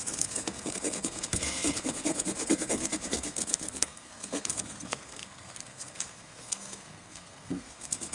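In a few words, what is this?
sandpaper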